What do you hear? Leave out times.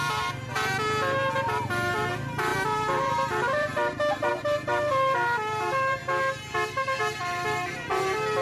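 Bus basuri telolet horn playing a tune: a long, unbroken run of quickly changing horn notes, loud throughout, over a low rumble.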